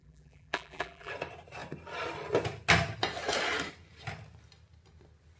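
Kitchen handling sounds: scraping and rubbing, with a sharp knock about half a second in and the loudest knock about two and a half seconds in, then it dies away.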